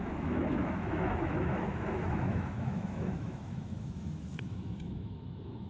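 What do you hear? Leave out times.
Blue Angels jet flying over.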